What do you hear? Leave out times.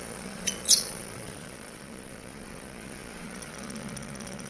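Pet lovebirds, a blue masked and a Fischer's, giving shrill, sharp chirps.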